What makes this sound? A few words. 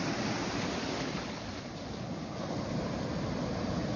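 ocean waves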